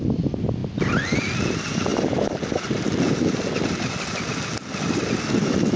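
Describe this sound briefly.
RC crawler's motor and gears whining as it drives.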